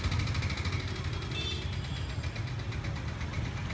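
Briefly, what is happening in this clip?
An engine running steadily at idle, a low rumble with a fast, even pulse.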